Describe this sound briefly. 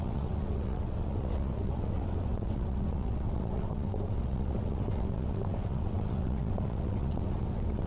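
Show-jumping horse cantering and jumping on a sand arena: soft hoofbeats and scattered knocks over a steady low hum, with distant voices.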